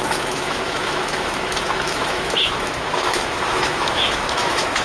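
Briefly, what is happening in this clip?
Bicycle rolling along a paved woodland path.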